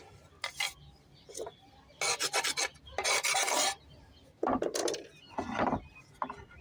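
A metal blade scraping across the surface of a pink shale-stone slab in several strokes, the two longest about two and a half and three and a half seconds in. After that come a few shorter knocks as the stone slabs are handled.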